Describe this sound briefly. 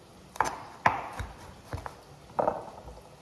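Kitchen knife slicing button mushrooms into thick slices on a cutting board.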